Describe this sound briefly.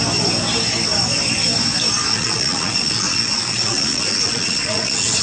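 Steady insect chorus, a continuous high-pitched drone of crickets or cicadas, over a faint outdoor background.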